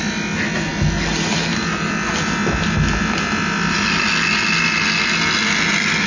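Electric baby hair clipper running with a steady buzz as it is moved through a baby's hair, with two soft low bumps about a second and a half and three seconds in.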